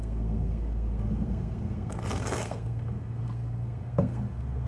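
A plastic bottle of witch hazel toner being handled on a tabletop: a brief rustle about two seconds in, then a couple of light knocks near the end as the bottle is picked up. A steady low hum sits under it all.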